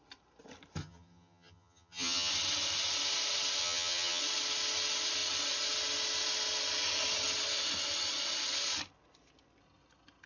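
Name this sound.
electric drill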